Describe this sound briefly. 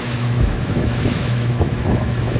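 A boat engine running with a steady low hum, under wind buffeting the microphone and the splash of choppy sea.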